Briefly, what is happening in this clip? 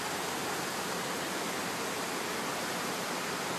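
Steady rush of the 9/11 Memorial pool's waterfall, water pouring down the stone walls into the pool and its central void.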